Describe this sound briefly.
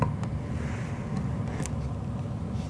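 Samoyed puppy chewing a toy bone inside a plastic cone collar: scattered sharp clicks and knocks of the bone against teeth and the cone, over a steady low rumble.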